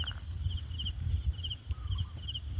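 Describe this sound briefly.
Low, uneven rumbling and bumping with a few sharp clicks, from a zebra dove feeding its two chicks bill-to-bill in a twig nest.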